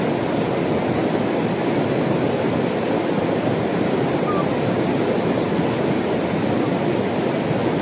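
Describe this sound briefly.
Mountain river rushing over rocks: a steady, even rush of water.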